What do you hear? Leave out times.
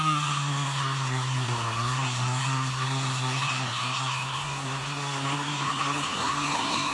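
Pulling tractor's diesel engine at full throttle on a pull, its pitch rising briefly.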